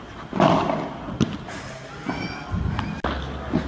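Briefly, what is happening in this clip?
Padel rally.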